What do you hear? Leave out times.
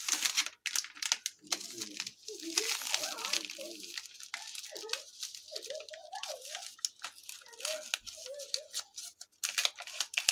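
Plastic wrappers of Cadbury Dairy Milk Silk Bubbly chocolate bars crinkling and tearing as they are handled and opened, a dense run of rapid crackles.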